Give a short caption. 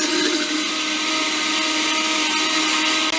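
Countertop blender motor running at speed, whipping a cream and olive-oil salad dressing; its whine holds steady.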